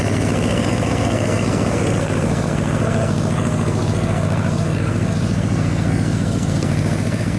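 Small compact tractor's engine running steadily as it pulls a plow cutting a drainage trench through sandy soil, growing slowly fainter as the tractor moves away.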